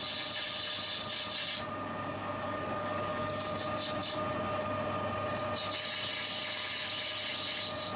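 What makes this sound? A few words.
metal lathe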